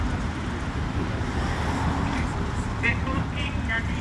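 Street background: a steady low traffic rumble with indistinct voices, and a few short higher-pitched calls about three seconds in.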